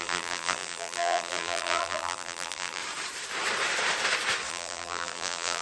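Wood shavings pouring out of a plastic bag onto the ground, a steady rushing hiss with the rustle of the bag, heaviest a little past halfway.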